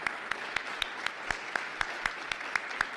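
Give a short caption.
Audience applauding steadily.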